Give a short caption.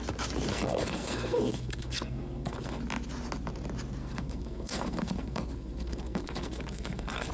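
Hands handling a cardboard box: scraping, tapping and crinkling of cardboard and packaging tape, with several sharp clicks scattered throughout.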